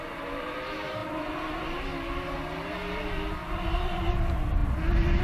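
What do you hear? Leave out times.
Rally car engines on a gravel stage.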